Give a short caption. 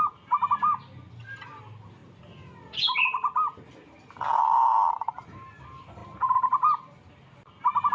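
Caged zebra dove (perkutut) cooing.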